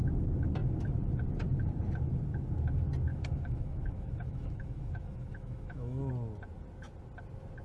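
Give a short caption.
Car driving on a dirt road, heard from inside the cabin.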